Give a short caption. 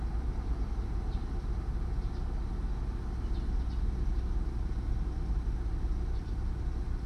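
Steady low rumble of street traffic, with a few faint short high chirps scattered through.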